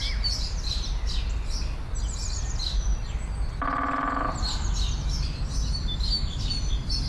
Friedhof Columbiadamm, Berlin - woodpecker performing
Großer Buntspecht, great spotted woodpecker (Dendrocopos major). I've heard quite a few this morning, but this one was special. He has choosen a nesting box for bats, high above in a tree, as a resonance box for his drumming performance. That made his sound definitely the most impressive and loudest one among the other woodpeckers here. And it was successful, after a few minutes, a female bird showed up and they left the tree together.
(SD702, DPA4060)